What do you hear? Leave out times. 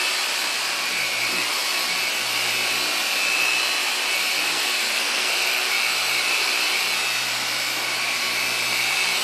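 Electric car polisher with a microfiber cutting pad running steadily against painted bodywork, a continuous motor whine. It is the cutting stage of paint correction, the pad working McKee's 37 Fast Compound into the paint to take out scratches and swirl marks.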